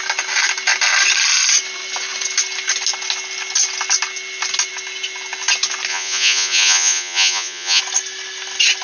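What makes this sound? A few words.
router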